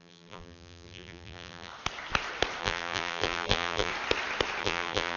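Audience applause rising about two seconds in, with sharp individual claps standing out above the steady clapping of the crowd.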